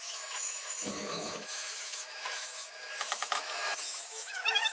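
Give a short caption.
Steel shear blades being ground and filed.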